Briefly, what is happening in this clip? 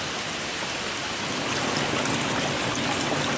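Steady rush of running water from a forest stream, with a few faint clicks.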